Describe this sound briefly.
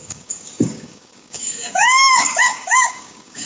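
A woman laughing hard in about six high-pitched fits, each a quick run of short hoots with breaks between them. The sound comes through a Ring security camera's microphone.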